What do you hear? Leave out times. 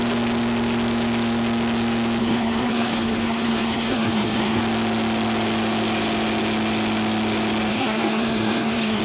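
A vehicle engine running steadily under road noise while driving.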